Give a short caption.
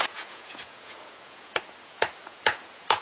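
Wooden stakes being hammered into the ground.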